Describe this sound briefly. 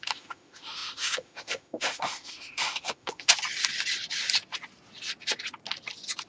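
Paper and card pages of a handmade junk journal rustling and crinkling as they are turned and handled.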